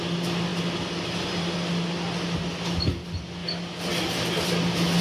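Steady hum inside a Kawasaki R211A subway car: the car's ventilation and onboard equipment droning on one low tone. Three faint short high beeps come about three seconds in, and a sharp knock comes near the end.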